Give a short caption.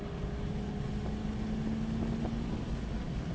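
2023 Honda Civic Type R's stock turbocharged 2.0-litre four-cylinder under hard acceleration on track, its pitch rising in several long runs broken by gear changes, over steady tyre and road noise.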